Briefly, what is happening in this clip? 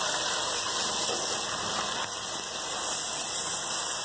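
Chicken pieces and large potato chunks sizzling steadily as they fry in oil in a steel pot.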